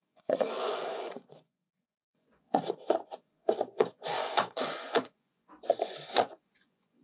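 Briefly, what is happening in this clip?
Small magnetic balls snapping together in sharp clicks at an irregular pace, with a few short stretches of the balls rattling against one another.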